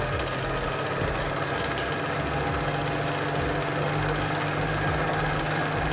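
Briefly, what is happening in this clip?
Electric stand mixer motor running steadily as its dough hook kneads flour into pretzel dough.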